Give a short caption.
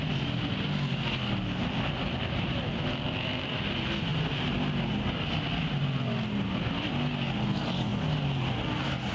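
A pack of BriSCA Formula One stock cars racing, their V8 engines loud and continuous and rising and falling in pitch over and over as the cars accelerate out of the bends and back off into them.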